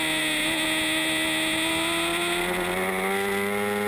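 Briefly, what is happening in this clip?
Suzuki GSX-R600 inline-four racing engine heard from onboard at high revs through a lap, its pitch dipping briefly several times and climbing again.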